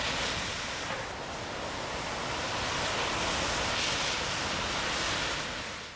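Ocean surf, waves breaking and washing in a steady hiss that swells louder twice; it cuts off suddenly near the end.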